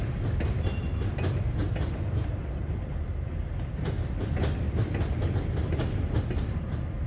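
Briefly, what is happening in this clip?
CSX rail train's freight cars and rail-handling flatcars rolling slowly past at close range while backing onto a siding: a steady low rumble with clicking of wheels over the rail joints.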